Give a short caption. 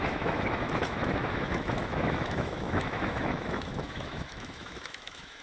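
Mountain bike ridden fast on a dirt forest trail: tyres rolling on dirt with the bike rattling, and wind buffeting the microphone.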